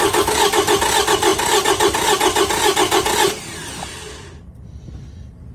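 Car engine being cranked over by the starter without starting, with one spark plug removed, so that cylinder gives no compression and the cranking rhythm is an uneven gallop. The cranking stops suddenly about three seconds in.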